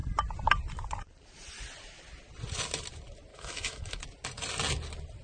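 Wooden spoon clicking and knocking against a ceramic bowl as sauce is stirred, for about the first second. After that come three short hissing rushes, a second or so apart.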